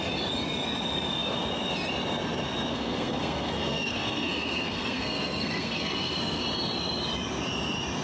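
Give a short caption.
LHB passenger coaches rolling past close by: a steady rumble and hiss of steel wheels on the rails.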